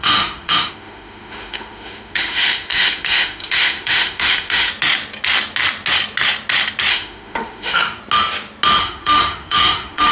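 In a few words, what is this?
hammer on anvil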